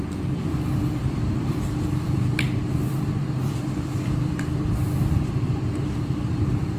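Steady low background hum with a faint constant tone, broken by two soft clicks, the first a little under three seconds in and the second about two seconds later.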